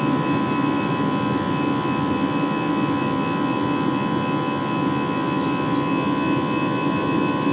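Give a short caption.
Airbus A320 jet engines at takeoff thrust heard inside the passenger cabin during the takeoff run and climb-out: a steady loud roar with several steady whining tones.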